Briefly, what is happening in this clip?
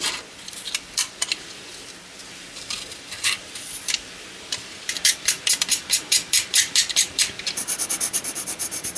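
A snap-off craft knife shaving the wood off a pencil in sharp scraping strokes. A few scattered strokes come first.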